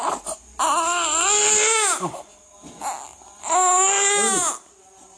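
A 16-day-old newborn baby crying in wails: a short cry, then a long wail of about a second and a half, a brief cry, and another long wail, with breaths in between.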